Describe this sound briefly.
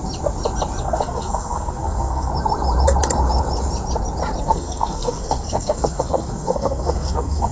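Chickens clucking, with birds chirping high and rapidly throughout.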